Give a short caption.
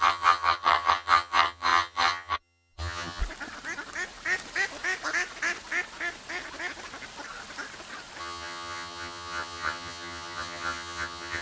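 A hen clucking in a fast run of calls.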